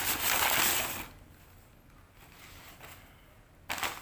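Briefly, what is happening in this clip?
Paper parcel wrapping being unfolded and torn open by hand.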